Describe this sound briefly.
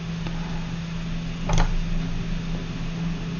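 Clicks from a computer being worked at the desk.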